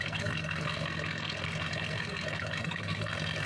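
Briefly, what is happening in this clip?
Ski boat's inboard engine idling steadily.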